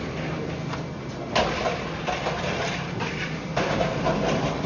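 Background noise of passengers getting off an airliner: a steady low hum with scattered knocks and clatter, the sharpest knock about one and a half seconds in.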